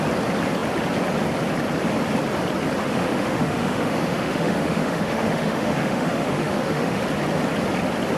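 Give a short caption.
Small stream babbling as it spills over a low rock ledge into a shallow pool: a steady, even rush of water.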